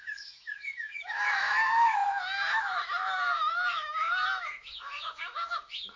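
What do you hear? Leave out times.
Birds chirping in repeated short calls.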